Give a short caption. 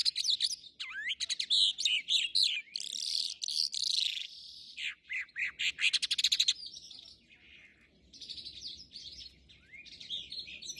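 Caged songbird singing long runs of fast, high, varied chirps and trills, broken by short pauses.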